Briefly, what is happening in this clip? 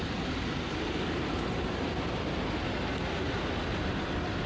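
Diesel engine of a light truck heavily loaded with logs, running hard under load as it climbs a steep dirt slope and drives on along the track.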